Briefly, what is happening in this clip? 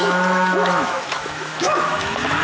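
Cattle mooing, several animals calling over one another.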